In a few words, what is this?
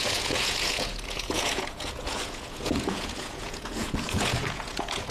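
parcel unboxing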